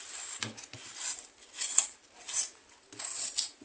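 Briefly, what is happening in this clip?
A kitchen knife peeling the skin off a red apple held in the hand.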